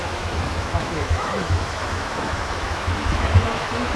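Outdoor garden ambience: faint, indistinct chatter of other people over an uneven low rumble on the microphone.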